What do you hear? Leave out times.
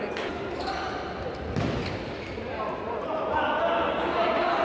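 A futsal ball being kicked and bouncing on an indoor court, repeated sharp knocks echoing in a large hall, under players' and spectators' shouts and chatter that swell several times.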